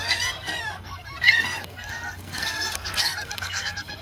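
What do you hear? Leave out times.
A flock of gulls calling over one another, many overlapping cries at once, as the hungry birds crowd in to be fed.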